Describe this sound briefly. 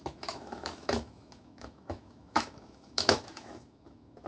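Hands rummaging in a cardboard box of toy parts and packaging: irregular clicks and taps of small plastic pieces.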